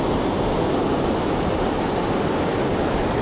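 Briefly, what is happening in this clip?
Fast-flowing mountain river, the Parvati, rushing steadily.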